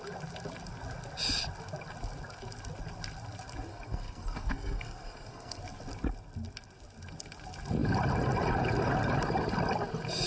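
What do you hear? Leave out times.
Scuba regulator breathing heard underwater.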